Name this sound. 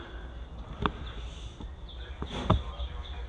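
knocks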